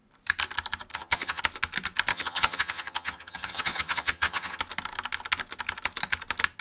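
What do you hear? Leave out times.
Fast typing on an Apple IIgs keyboard with tactile, non-clicky SMK switches.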